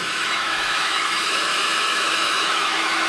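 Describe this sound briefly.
Electric heat gun switched on and blowing steadily, a loud even rush of air with a faint motor whine.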